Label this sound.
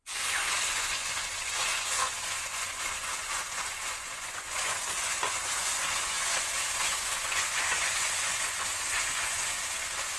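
frying food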